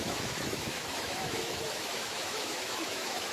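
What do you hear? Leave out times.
Steady rushing of flowing water.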